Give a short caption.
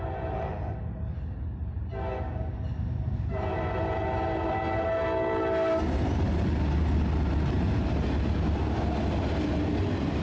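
CSX freight locomotive's horn sounding several blasts, the crossing warning.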